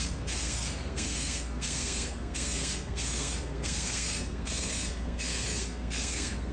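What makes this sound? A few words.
spray paint can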